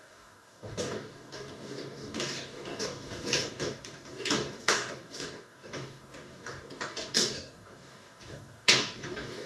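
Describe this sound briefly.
Metal baking tray knocking and scraping against the oven's rails as it is slid into a domestic oven, a dense run of clicks and scrapes with a few sharp knocks.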